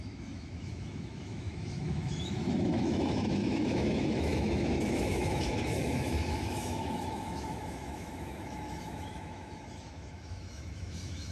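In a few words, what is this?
vehicle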